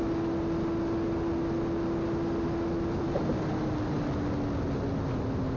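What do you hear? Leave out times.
Honda CBR650F inline-four engine under way.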